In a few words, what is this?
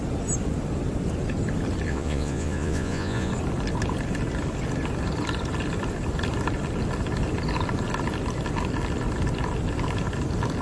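pouring water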